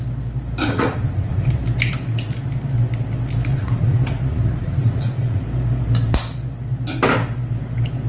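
Eggs being tapped and cracked open by hand and dropped into a mixer jar: a scatter of sharp taps and knocks, the sharpest about six and seven seconds in, over a steady low hum.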